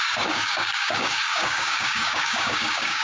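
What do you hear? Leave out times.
Elephant foot yam pieces sizzling in oil in a kadai.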